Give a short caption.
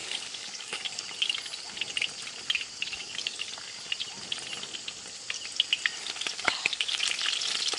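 A whole fish deep-frying in hot oil in a metal wok, a loud, steady sizzle.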